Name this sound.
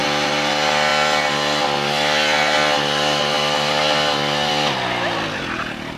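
motorcycle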